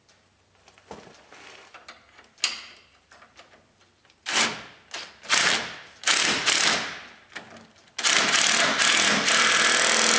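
Cordless impact wrench run in several short bursts, then held in one steady run of about two and a half seconds near the end, tightening the bolts of the sway bar drop brackets.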